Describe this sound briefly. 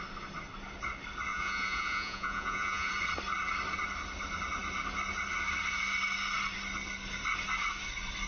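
Comeng 3000 series diesel railcar pulling away with a steady low engine hum and steady high-pitched whines.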